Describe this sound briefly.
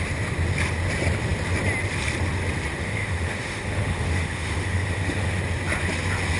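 Steady rush of river water around a raft.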